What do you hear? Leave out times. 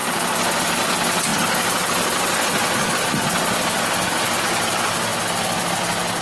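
International 4900 truck's diesel engine idling steadily.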